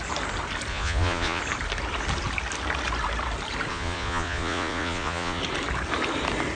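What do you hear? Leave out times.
Small shallow creek trickling and babbling, a faint, steady water sound with little splashes.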